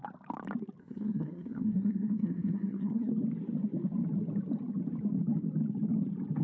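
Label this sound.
underwater pool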